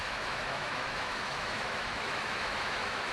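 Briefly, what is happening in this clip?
Heavy downpour: a steady, dense hiss of torrential rain falling on a wet paved road.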